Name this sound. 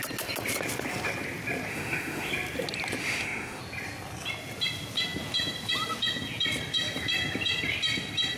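animal call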